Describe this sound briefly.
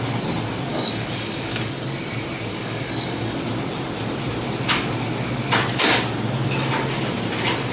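Red coloured pencil shading on paper: a soft, steady scratching of short strokes.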